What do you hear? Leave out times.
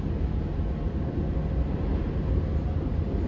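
Inside a JR West 113 series electric train car running at speed.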